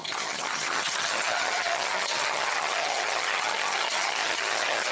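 Audience applauding: a dense clapping that starts suddenly and holds steady.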